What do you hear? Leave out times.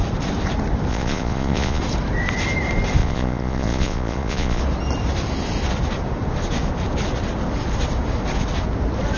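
Footsteps and the rustle of clothing from someone walking on pavement, over a steady low background rumble.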